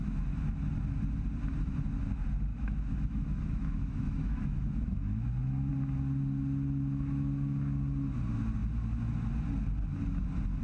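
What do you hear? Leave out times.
Weight-shift microlight trike descending to land, its engine running under heavy wind rush on the microphone.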